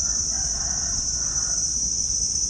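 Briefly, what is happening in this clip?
Steady high-pitched insect drone.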